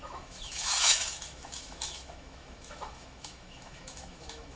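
A metal fork clicking and scraping against a stainless-steel bowl of noodles, a few light clicks spread through, with a short louder rustling hiss about half a second in.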